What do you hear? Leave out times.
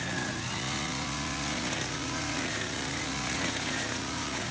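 Small four-stroke engine of a wheeled push-type brush cutter running at high speed while cutting grass, its note wavering as the load changes.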